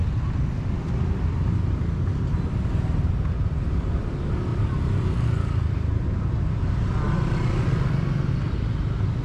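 Steady rumble of street traffic, cars and motorbikes running past close by.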